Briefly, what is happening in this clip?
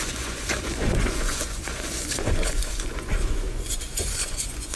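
Hands crushing and squeezing soft, crispy reformed gym chalk into powder: a run of crumbly crunches and sharp crackles.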